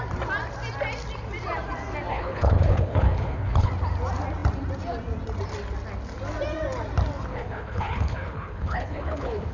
Bindermichl Tunnel, Linz, Austria - Kids kicking footballs around between concrete walls
Lots of evening activity in this park, where basketball, volleyball, mini-football, skateboard pitches have been setup between the concrete wall of this roundabout design.
8 September 2020, 19:11